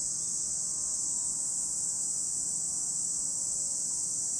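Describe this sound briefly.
Cicadas shrilling in a steady, unbroken high-pitched chorus, the loudest sound throughout. Underneath runs a faint engine drone whose pitch slowly rises and falls.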